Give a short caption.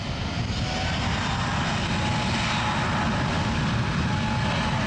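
Heavy jet airliner's engines passing close, a loud steady rumble with several whining tones over it.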